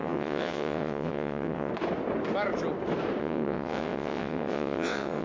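Fireworks going off, several sharp bangs scattered over a steady crowd noise.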